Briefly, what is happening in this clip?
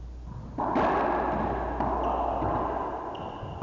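Racquetball shots in an enclosed court.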